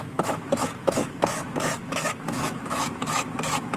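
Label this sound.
scraping tool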